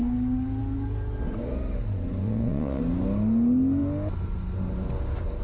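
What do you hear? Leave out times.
Porsche 911 flat-six engine heard from inside the cabin, accelerating hard: its pitch climbs, drops at a gear change, climbs again.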